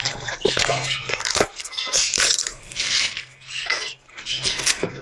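Printed protective plastic film being peeled by hand off an aluminium composite cladding panel: irregular crackling and rustling with sharp clicks, easing briefly about four seconds in.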